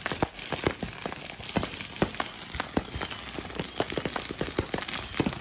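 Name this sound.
fireworks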